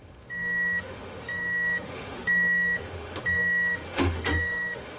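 Door-closing warning chime on a CRRC commuter train: five steady high beeps, each about half a second long, one a second. Near the end the sliding doors knock shut, the loudest sound.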